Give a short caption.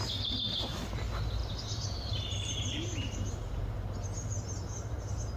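Birds calling and chirping: scattered calls throughout.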